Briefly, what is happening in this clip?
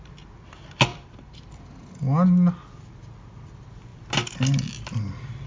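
Hands working with small hardware on a bench: scattered clicks and light rattles of screws and washers and of a plastic project-box enclosure being handled and set down.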